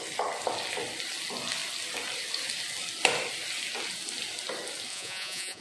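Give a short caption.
Sliced onions and curry leaves sizzling in hot oil, stirred with a wooden spatula that knocks and scrapes against the pan now and then.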